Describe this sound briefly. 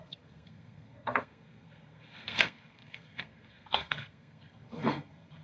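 Objects being handled and set down on a stone countertop.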